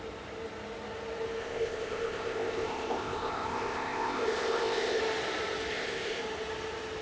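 Queensland Rail electric train running: a steady hum under a rush of noise that swells to its loudest about four and a half seconds in, then eases off.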